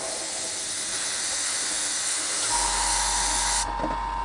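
Airbrush spraying paint in a steady hiss that cuts off suddenly after almost four seconds. A steady low hum with a thin tone starts shortly before the hiss stops.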